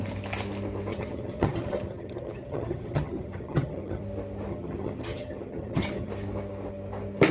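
Scattered clicks and knocks of a laptop being handled and tilted on a table, the sharpest near the end, over a steady low electrical hum.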